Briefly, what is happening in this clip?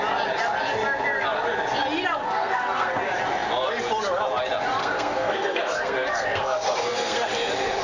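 Indistinct passenger chatter inside a moving Canada Line metro train, over the train's steady running noise, which carries a few held tones.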